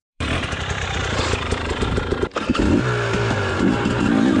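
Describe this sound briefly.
KTM 250 EXC enduro motorcycle engine running under way, its pitch rising and falling repeatedly as the throttle is worked.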